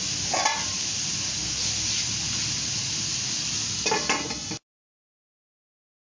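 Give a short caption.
Bamboo shoots sizzling steadily as they sauté in a wok.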